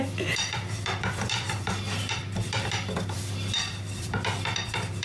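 A long, thin wooden rolling pin (a Turkish baklava rolling stick) rolling out a dough wrapper on a floured worktop, with a run of irregular clicks and knocks of the wood against the counter.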